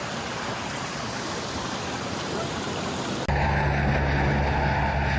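Steady rush of a creek's flowing water. About three and a half seconds in it cuts abruptly to a louder, steady low hum.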